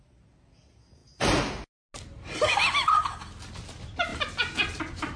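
A short, sharp burst of noise about one and a half seconds in, then people laughing and shrieking.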